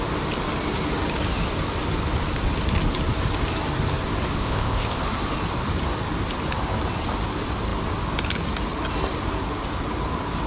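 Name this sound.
ambience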